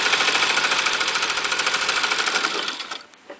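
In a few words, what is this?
sewing machine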